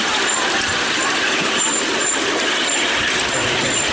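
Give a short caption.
Ride-on miniature railway train hauled by a miniature BR Class 37 locomotive running steadily along the track: a continuous running noise from the locomotive and the wheels on the rails.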